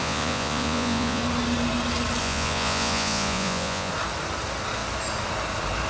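Diesel engine and tyres of a TPz Fuchs 6x6 armoured transport vehicle driving away along the road, a steady low rumble. Its engine note holds and then drops in pitch about three seconds in, and the sound eases a little toward the end.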